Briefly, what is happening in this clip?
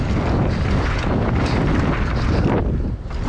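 Wind rushing over the microphone of a mountain bike descending a dirt trail at speed, with the tyres rolling on the dirt and the bike knocking and rattling over bumps.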